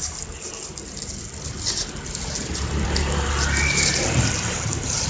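Thin plastic bag crinkling and rustling in the hand as its knotted top is gripped and worked.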